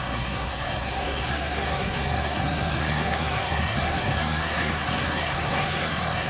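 Chevrolet 2.4 L Ecotec four-cylinder gasoline direct-injection engine running steadily at a held, raised speed of about 2000 RPM while Seafoam top engine cleaner is sprayed into its vacuum line to clean carbon off the intake valves.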